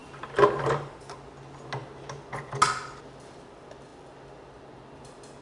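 A handful of light clicks and taps of kitchen utensils against a mixing bowl, spaced out over the first half.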